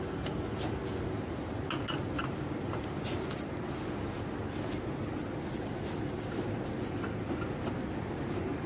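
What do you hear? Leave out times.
Scattered sharp clicks and light knocks of a screwdriver and metal panel parts being handled as screws are taken out of an air-conditioner cabinet.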